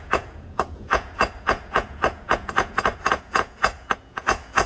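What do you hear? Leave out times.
Small hammer peening over the pins that fix a fitting onto the tang of a saw-blade steel kitchen knife.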